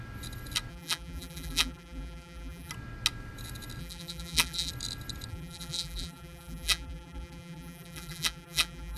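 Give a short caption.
Open hard drive with a damaged, contaminated platter clicking and ticking irregularly over a steady high whine, the sound of the read/write heads failing to work the scratched platter. The drive is having a very, very bad time.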